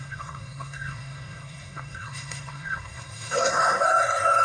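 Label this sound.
chicken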